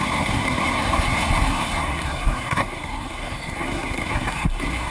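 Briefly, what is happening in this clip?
Dirt bike engine revving up and down as the bike is ridden over a rough trail, with sharp knocks and clatter from the bike over bumps, heard through a handlebar-mounted GoPro.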